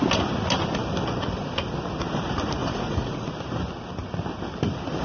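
A handful of short, sharp clicks of hard plastic model pieces being handled and fitted together, at irregular intervals against near silence, the loudest just under a second in and about five seconds in.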